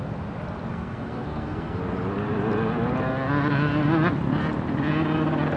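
A motorboat engine speeding up, its pitch rising for about two seconds, then cutting back sharply about four seconds in and running on more evenly, over a steady low rumble.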